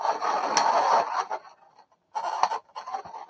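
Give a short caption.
Inflated latex twisting balloons rubbing and squeaking against each other as they are pushed, squeezed and threaded through a woven balloon heart. The sound comes in irregular bursts with short pauses.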